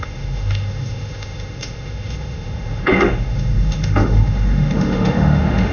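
Metal fork tapping and scraping in a frying pan of peanuts and egg, with light frying sizzle; a sharp knock of the fork on the pan about three seconds in, the loudest sound, and a smaller one about a second later.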